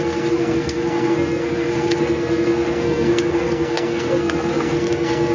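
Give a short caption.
Cabin noise of a Boeing 787-8 taxiing after landing: a steady hum with several held tones over a broad rushing noise, with a few faint clicks.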